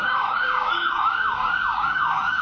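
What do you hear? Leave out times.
Emergency vehicle siren sounding a fast yelp.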